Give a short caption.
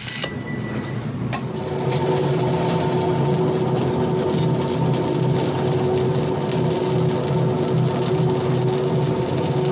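Stick (arc) welding on a steel air-compressor tank: the arc crackles and sizzles steadily.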